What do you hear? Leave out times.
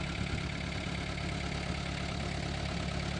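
Ford 5600 tractor's diesel engine running steadily at an even speed, with a steady high whine on top of the engine note.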